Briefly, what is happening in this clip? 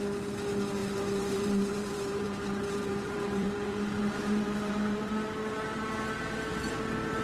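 Diesel engines of a forage harvester and tractors at work, running steadily.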